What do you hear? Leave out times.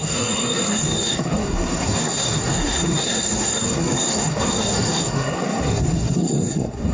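Wind buffeting the microphone and water rushing along a racing sailboat's hull.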